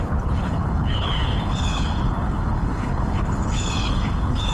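A bird calling several times in short, slightly falling calls, over a steady low rumble.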